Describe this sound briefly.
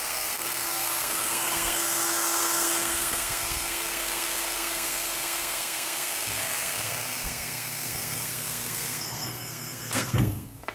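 Tormach PCNC 1100 CNC mill with its spindle running and coolant spray hissing steadily while a reamer feeds into a drilled hole in 4140 steel.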